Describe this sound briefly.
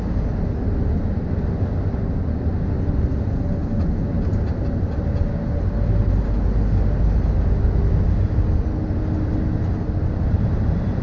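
Inside the cab of a 2013 Scania R440 tractor unit under way: its 13-litre six-cylinder diesel runs with a steady low drone over road rumble, the engine note drifting gently up and down.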